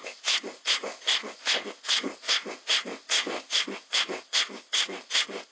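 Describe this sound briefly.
Bhastrika pranayama (bellows breath).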